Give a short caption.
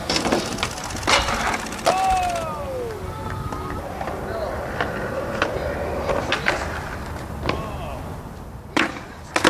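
Skateboards rolling on concrete, with the sharp clacks of boards popping and landing several times across a few separate clips. In the first part a steady high whine runs under the rolling and stops abruptly at a cut.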